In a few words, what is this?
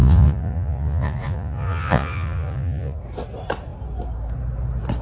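sparring hits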